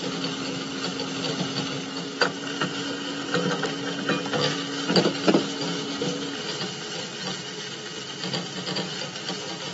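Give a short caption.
Diced meat frying in hot oil in a granite-coated pot.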